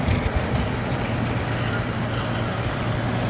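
Steady engine hum and road noise of a moving vehicle, heard from inside the vehicle, with a rushing noise growing louder near the end.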